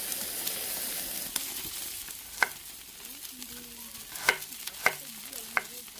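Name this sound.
sizzling food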